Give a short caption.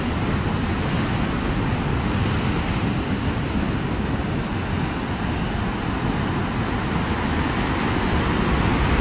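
Ocean surf breaking on a rocky shoreline.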